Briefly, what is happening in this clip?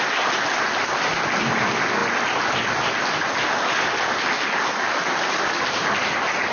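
A roomful of people applauding: steady, dense clapping.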